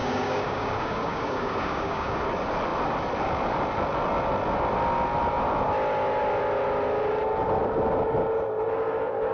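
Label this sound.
drag race car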